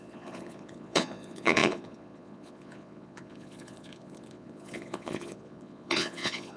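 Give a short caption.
Stainless steel ladle clinking against a stainless canning funnel and glass jar as soup is ladled in.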